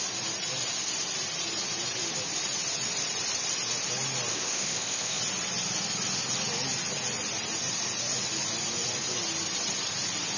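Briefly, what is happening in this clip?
Heavy monsoon rain pouring down, a loud, steady hiss of water with no let-up.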